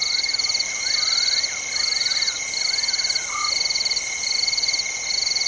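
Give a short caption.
Night chorus of frogs and insects.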